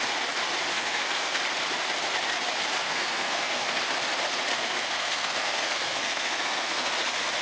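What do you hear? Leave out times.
River water rushing steadily over rock rapids and small cascades, a constant even rush that does not let up.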